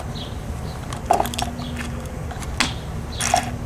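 Spring-loaded battery clamp leads being handled and taken off a lead-acid battery's terminals: two sharp metallic clicks about a second and a half apart, with fainter clicks and a short rustle of the leads.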